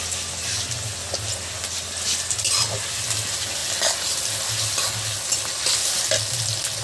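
Sliced onions and whole spices sizzling steadily in hot oil while being stirred in the pan, with a few sharp clicks of the stirring utensil against the pan.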